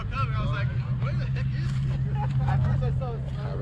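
A car engine idling steadily, an even low hum, with people talking over it.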